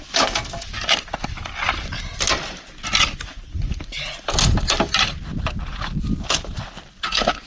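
Shovels scraping and digging into stony soil, with dirt and gravel thrown into a metal wheelbarrow: a run of sharp, irregular scrapes, clinks and rattles.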